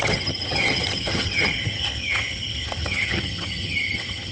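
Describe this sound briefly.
Night insect chorus.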